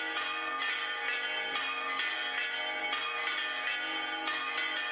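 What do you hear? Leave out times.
Several church bells swinging full circle on their yokes in Spanish volteo style, their clappers striking over and over in a continuous, overlapping peal at a steady loudness. This is the general ringing that calls the village to Mass.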